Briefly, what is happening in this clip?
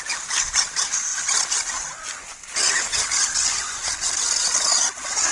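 A plastic toy dump truck converted to radio control drives over a dirt path strewn with dry leaves and twigs: its small electric motor and gears whir while the tyres crackle irregularly over the debris.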